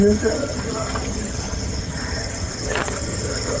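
Crickets chirping steadily and faintly in the background, with a brief voice at the very start and a single sharp click about three seconds in.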